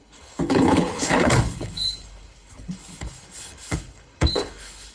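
Ultenic air fryer's basket drawer pushed shut into the machine, a loud scraping clatter about a second in. Short high beeps from its touch control panel follow, once at about two seconds and again near the end, with light taps between.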